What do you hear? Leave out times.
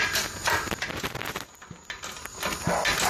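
Irregular clicks, knocks and scrapes of metal parts being handled: a differential carrier with its tapered roller bearing.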